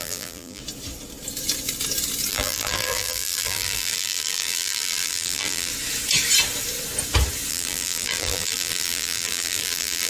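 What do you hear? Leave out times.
Tomato meat sauce sizzling in a hot frying pan as it is stirred and scraped with a wooden spatula.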